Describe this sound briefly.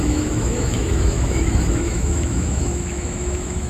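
Insects keeping up a steady, high-pitched, unbroken chorus over a low rumble.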